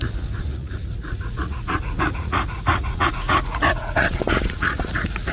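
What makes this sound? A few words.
dog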